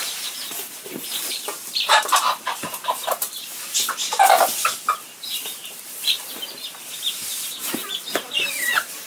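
Chickens clucking in short, scattered calls, the loudest about four seconds in, with a few knocks in between.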